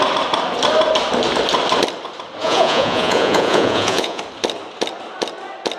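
Airsoft gunfire: one sharp snap about a third of the way in, then a run of five evenly spaced snaps, a little over two a second, in the second half. A rustling haze of gear noise fills the first half and drops away midway.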